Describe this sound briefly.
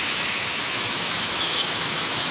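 Heavy rain pouring onto a wet road, a steady, dense hiss with no let-up.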